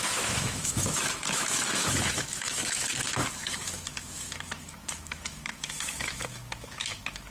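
Brown packing paper and plastic wrapping crinkling as they are handled and pulled out of a cardboard box. Dense and loud for the first three seconds or so, then thinning to scattered light crackles.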